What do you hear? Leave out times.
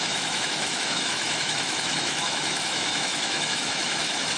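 Chewing gum packaging machine running: a steady, continuous mechanical noise with a constant high hum, even in level throughout.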